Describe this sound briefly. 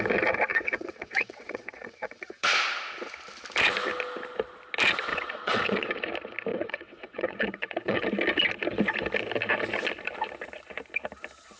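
Footsteps crunching through dry fallen leaves and brush, with twigs and branches rustling and scraping past.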